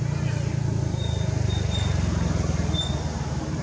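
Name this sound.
traffic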